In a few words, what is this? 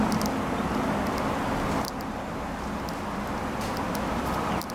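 ambient noise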